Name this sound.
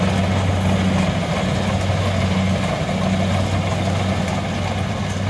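combine harvester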